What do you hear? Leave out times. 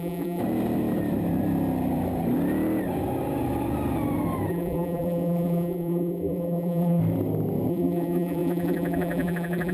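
Modified race car's engine heard from inside the cockpit at racing speed.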